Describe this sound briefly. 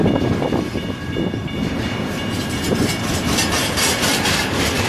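Double-stack intermodal freight train rolling past at close range.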